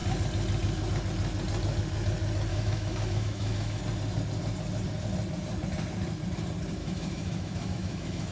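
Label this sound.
motorcycle engine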